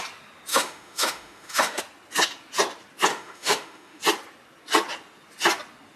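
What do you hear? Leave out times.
Chef's knife slicing vegetables on a cutting board.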